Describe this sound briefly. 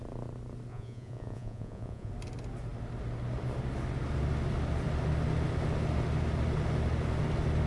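Early-1980s Frigid EA 203 box fan starting on high.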